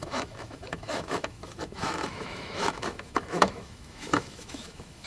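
Irregular small clicks, scrapes and rubbing from hand work on an ATV headlight: a T25 Torx driver turning a stiff low-beam adjuster in the plastic housing.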